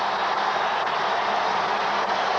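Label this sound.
crowd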